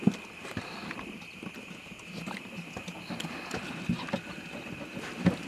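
Scattered knocks, clicks and rustles from a deer carcass being handled and cut open to examine the heart, over a steady high-pitched hum.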